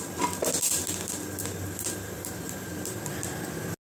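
Green chilies roasting in a hot pan: irregular crackles and ticks, several louder pops in the first second, then sparser. The sound cuts off suddenly just before the end.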